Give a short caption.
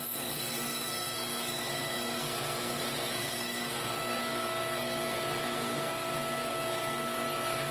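Table saw running steadily, its blade cutting spacers off a hardwood dowel pushed through on a small-parts sled.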